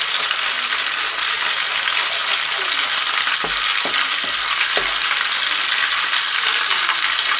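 A spoon stirring and scraping a thick egg mixture around a frying pan over a steady sizzle of frying, with a few short knocks of the spoon against the pan around the middle.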